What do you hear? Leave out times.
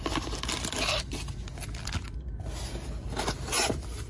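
Hands rummaging in a cardboard box and pulling out sealed trading-card packs: bursts of rustling and crinkling paper, wrapper and cardboard.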